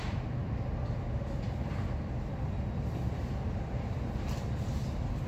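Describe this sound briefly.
Steady low mechanical rumble throughout, with scattered light clicks and knocks.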